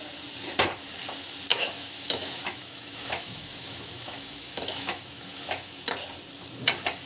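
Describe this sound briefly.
Mint leaves, onion, tomato and chillies sizzling in oil in a pan while a spatula stirs them, with frequent irregular sharp taps and scrapes of the spatula against the pan. The ingredients for mint chutney are still being sautéed until the mint wilts down.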